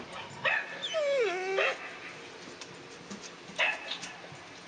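Mixed-breed dog barking three short, sharp times, with a whining call about a second in that falls in pitch.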